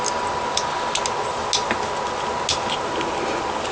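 Light plastic clicks from a Bakugan Sectanoid toy as its parts are folded by hand into ball form: a handful of short, scattered clicks.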